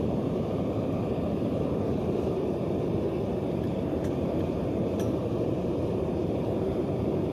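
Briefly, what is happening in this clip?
Propane burner firing into a homemade bucket foundry furnace, a loud, steady, deep rushing noise.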